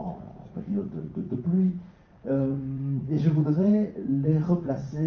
Namur, Belgique - Seminar
A seminar about agricultural erosion, flooding and sludge disasters. Orator is very specialized in this thematic.